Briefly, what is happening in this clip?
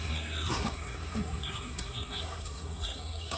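Chickens clucking faintly, with many short, high, falling calls repeating over a steady low rumble.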